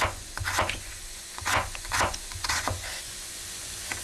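Kitchen knife slicing through a white onion onto a wooden cutting board: a crisp cut and knock against the board about twice a second, dying away near the end.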